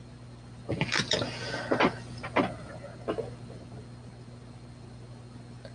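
A short series of about five sharp knocks and clicks, starting about half a second in and spread over two and a half seconds, the first ones loudest.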